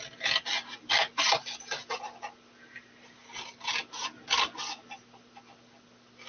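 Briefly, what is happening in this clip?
Small craft scissors snipping through black cardstock in three bursts of short, quiet cuts. The cuts trim out a score line on either side of the fold.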